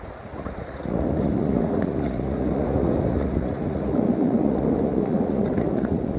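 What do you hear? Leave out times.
Wind buffeting the microphone over lapping saltwater.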